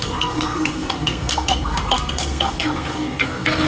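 A plastic baby spoon scraping purée out of a glass baby-food jar into a bowl, with quick irregular clicks and taps of the spoon against the glass, then stirring the purée in the bowl near the end.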